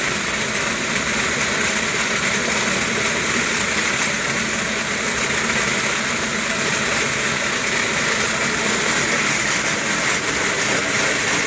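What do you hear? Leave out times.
Wooden dog slat mill running steadily under a trotting dog, an even, unbroken rattling hiss of the turning slats.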